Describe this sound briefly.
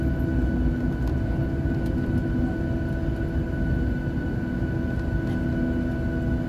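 Cabin noise of a Boeing 737-700 taxiing, heard from a window seat over the wing.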